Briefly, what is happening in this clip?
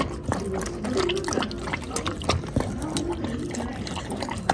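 Samoyed puppy eating kibble from a bowl close to the microphone: wet chewing and crunching with many short, sharp clicks.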